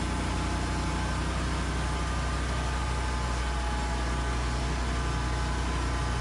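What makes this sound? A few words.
sawmill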